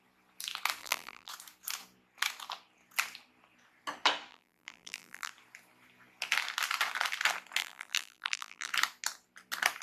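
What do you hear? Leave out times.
A foil-lined plastic snack packet of Nissin Bread Stix crinkling as it is handled and squeezed, in repeated loud bursts with short pauses between.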